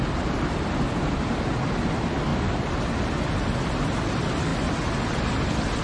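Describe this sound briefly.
Steady rushing of a mountain stream cascading over rocks into a pool.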